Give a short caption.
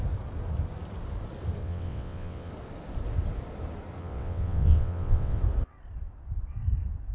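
Outdoor street ambience.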